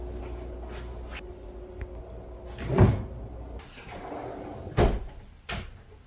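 Kitchen cabinet drawer pulled open: a short slide on its runners, then a sharp knock about five seconds in and a smaller one just after. A duller thump comes about three seconds in.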